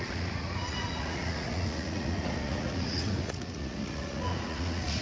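Shopping trolley rolling over a supermarket floor, a steady rattling rumble.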